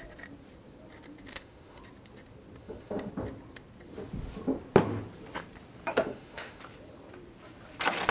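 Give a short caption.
Hand tools clattering on a wooden bench and a screwdriver driving screws to fix a metal lathe faceplate onto a maple and zebrawood blank, heard as irregular clicks and knocks.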